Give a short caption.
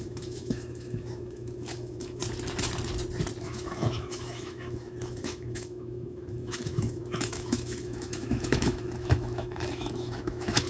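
Two small dogs play-wrestling on a wood-laminate floor: irregular scuffling and quick claw clicks, with panting.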